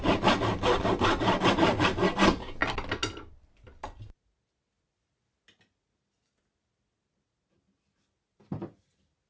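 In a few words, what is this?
hand saw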